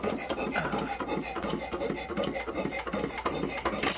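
1905 Domestic side-shaft hit-and-miss engine running, a rapid mechanical clatter from its valve gear, side shaft and latch-out linkage, with one sharp bang near the end.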